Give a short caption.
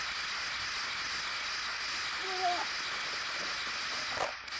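A loud steady hiss.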